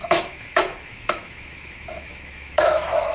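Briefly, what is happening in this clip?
Metal spoon clinking and scraping against a pot as thick pastry cream is scooped out.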